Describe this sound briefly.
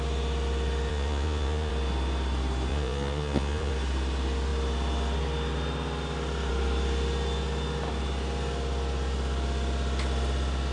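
Deutz diesel engine of a 2007 Liebherr A309 Litronic wheeled excavator running steadily while the boom and bucket dig.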